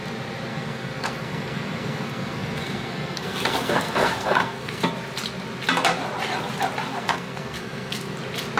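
Spaghetti being tossed through tomato sauce in a frying pan with tongs: the sauce sizzles steadily, and from about three and a half seconds in metal tongs scrape and tap against the pan in quick clusters.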